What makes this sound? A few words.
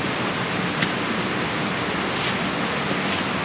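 stream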